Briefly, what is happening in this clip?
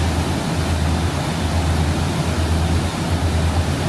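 Fast Cat M16 ferry under way: a steady low engine drone mixed with the rushing of its churning wake.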